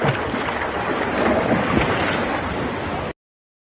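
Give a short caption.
Waves and wind noise on the microphone at the shoreline, with scattered faint clicks, while a fish is fought on a jigging rod.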